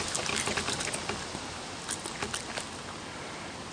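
A raccoon chewing food close to the microphone: faint wet smacking with scattered small clicks, thinning out after about two and a half seconds.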